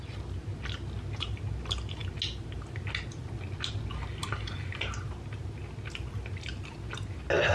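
Close-up chewing of a bite of grilled giant scallop: soft, moist mouth clicks, about two to three a second. A louder vocal sound starts near the end.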